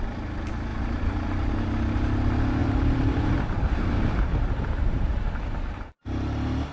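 Motorcycle engine running as the bike rides off, with a heavy low rumble of wind on the microphone. The sound cuts out briefly about five and a half seconds in.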